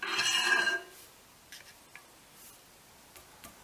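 Screwdriver prying a formed 14-gauge stainless steel strip out of a press-brake die: one short metallic scrape with a ringing squeal, under a second long. A few light metal ticks and a small knock follow near the end.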